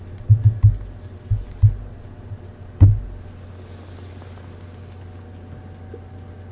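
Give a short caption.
A quick, irregular run of dull, low taps and thumps.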